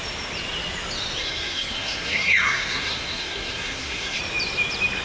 Schönhausen, Elbe, Kolonnenweg - floodplain ambience
ambience at Elbe river floodplain, birds and white noise from leaves in the wind. this was the former border to east germany, all the cart tracks are made for up to 40 tons of weight, for tanks and other military use.
(SD702, Audio Technica BP4025)
Schönhausen (Elbe), Germany